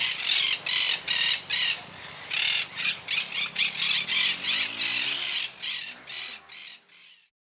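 A series of short, harsh rasping calls from an animal, a few a second, fading out near the end.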